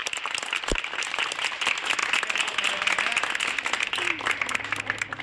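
Studio audience applauding, the clapping thinning out near the end, with a couple of sharp knocks early on.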